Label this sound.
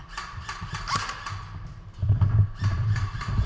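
clicks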